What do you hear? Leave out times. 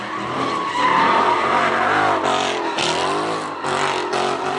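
A car doing donuts: the tyres squeal continuously while the engine revs up and down.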